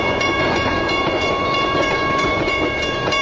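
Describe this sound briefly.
Puffing Billy's NA class narrow-gauge steam locomotive 12A working along with regular exhaust beats and steady high tones over them.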